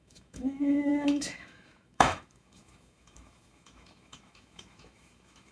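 A single sharp knock about two seconds in, then faint rustling and small clicks of handling.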